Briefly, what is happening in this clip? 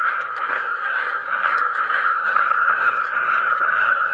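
O-gauge model train running past: the MTH Y6b steam locomotive's sound system chuffing with a rapid regular beat, and a long train of hopper cars rolling and rattling along the track.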